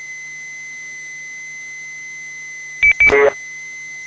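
Two-way radio channel between transmissions: a steady high tone hums on the open channel. About three seconds in, a quick run of short beeps and a half-second burst come as a transmitter keys up.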